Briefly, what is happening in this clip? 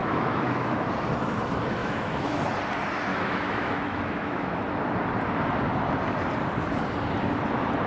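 Jet airliner coming in to land.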